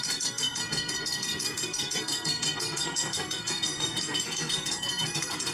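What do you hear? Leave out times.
Grade-crossing warning bell dinging in a fast, steady rhythm as the steam locomotive approaches.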